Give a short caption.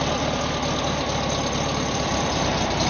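1957 VW Beetle's air-cooled 1600 single-port flat-four idling steadily.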